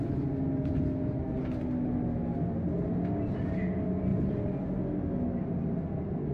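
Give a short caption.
Inside a moving road vehicle: a steady engine and road rumble, with a whine that slowly rises and falls in pitch as the speed changes.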